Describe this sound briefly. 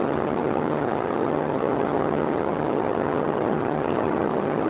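Steady rush of river water flowing and lapping around people standing waist-deep in it.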